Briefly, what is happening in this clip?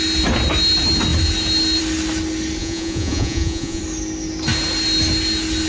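Cabin noise inside a Heuliez GX337 Linium electric bus.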